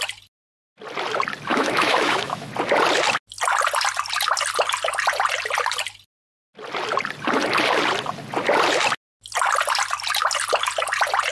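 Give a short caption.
Water poured in a thin stream from a small wooden cup onto wet sand, trickling and splashing.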